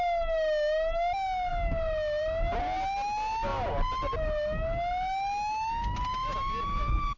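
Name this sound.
police siren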